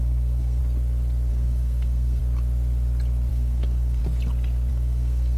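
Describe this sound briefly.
A mouth chewing dry, crumbly beef jerky, heard as faint scattered clicks and crunches under a loud, steady electrical hum.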